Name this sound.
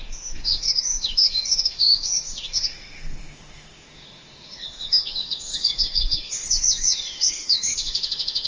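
bird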